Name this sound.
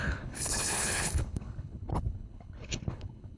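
blowing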